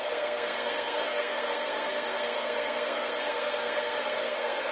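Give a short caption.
Steady whir of a woodshop machine's electric motor and fan left running.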